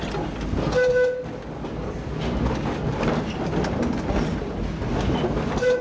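Sóller tramway's wooden electric tramcar rumbling and clattering along street track. Its warning horn gives two short toots, about a second in and again near the end.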